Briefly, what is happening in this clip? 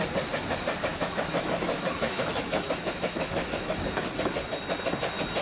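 Queensland Rail BB18¼ class 4-6-2 steam locomotive hauling a train up a steep grade, heard from a carriage window behind it: a loud, steady rush of train noise.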